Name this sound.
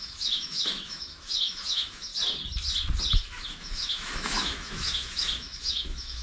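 bird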